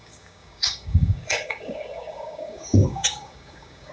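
Handling noise from a handheld phone: a few sharp clicks and two dull thumps, with a faint steady tone for about a second and a half in the middle.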